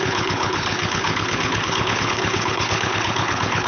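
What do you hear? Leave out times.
Two-wheel walking tractor's single-cylinder engine running with a steady, even beat of firing strokes as it pulls a loaded trailer; the sound jumps in character several times.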